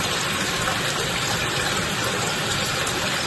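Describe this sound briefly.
Steady rush of water circulating through a saltwater aquarium system, its pumps and flowing water running without a break.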